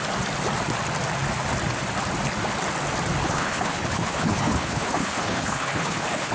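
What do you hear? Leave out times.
Outdoor wind noise: a steady hiss.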